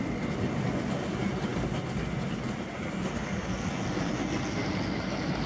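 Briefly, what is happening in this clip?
Model train running on its layout track: the steady running noise of the small locomotive motor and wheels on the rails.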